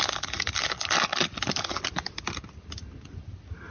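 Foil wrapper of a Topps Formula 1 trading-card pack being torn open and crinkled by hand: a dense crackle, loudest about a second in, trailing off after about two and a half seconds.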